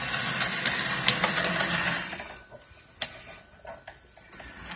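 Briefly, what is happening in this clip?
HO-scale model diesel switcher locomotive's small electric motor and gears whirring as it runs along the track. The whir stops and starts a few times.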